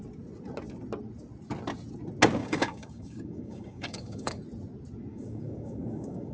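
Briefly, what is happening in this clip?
Sharp plastic and metal clicks and knocks from a car's front bumper cover being pried and pulled loose.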